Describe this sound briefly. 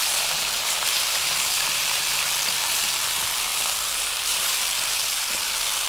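Pieces of free-range rooster sizzling loudly and steadily in hot oil in a steel wok, freshly added to the pan. A wooden spatula stirring them gives a few light knocks against the wok.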